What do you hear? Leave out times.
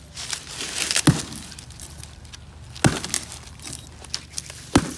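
Hatchet chopping into a section of sugar palm trunk.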